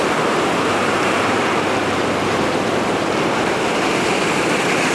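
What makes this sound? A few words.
floodwater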